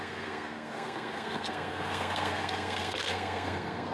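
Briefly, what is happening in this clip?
Pickup truck rear door unlatching with a sharp clack, a soft cooler bag handled out of the back seat.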